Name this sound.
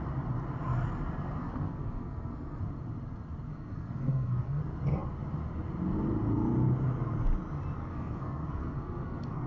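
car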